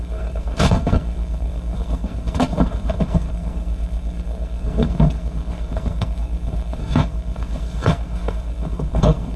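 Large cardboard toy box being handled on a table: sharp knocks and scrapes every second or two as it is turned over, set down and its lid worked open, over a steady low hum.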